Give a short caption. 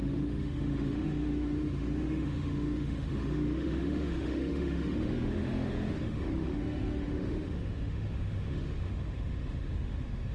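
Adventure motorcycle engine running while riding, its pitch rising and falling again and again as the throttle opens and closes, over a heavy low rumble of wind on the microphone.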